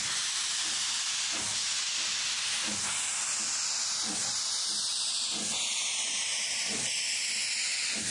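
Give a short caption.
US Sugar 148, a 2-8-0 steam locomotive, working with a loud, steady hiss of escaping steam and a regular exhaust beat, its sound shifting as it moves past.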